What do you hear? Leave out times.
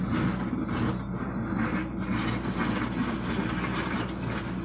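John Deere 60G compact excavator's diesel engine running steadily under hydraulic load as it digs.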